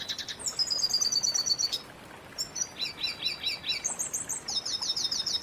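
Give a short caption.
Red siskin singing: long runs of rapid, high twittering trills and buzzy notes, broken by short pauses, over a steady rushing background noise.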